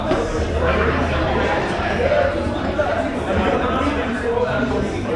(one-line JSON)
{"title": "Cafe Kirsche, Böckhstraße, Berlin - cafe ambience", "date": "2018-02-10 15:35:00", "description": "Saturday afternoon, Cafe Kirsche, former pharmacy, corner Kottbusser Damm / Boeckhstr., one of the many new stylish cafes in this neighbourhood, crowded cafe ambience\n(Sony PCM D50, Primo Em172 mics)", "latitude": "52.49", "longitude": "13.42", "altitude": "37", "timezone": "Europe/Berlin"}